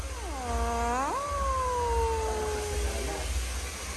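Small white dog giving drawn-out, howl-like whines with sliding pitch: a quick dip and rise, then one long tone falling slowly and fading out a little past three seconds in. A steady low hum runs underneath.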